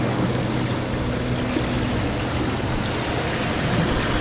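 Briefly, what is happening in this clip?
Steady rushing noise, like surf or wind.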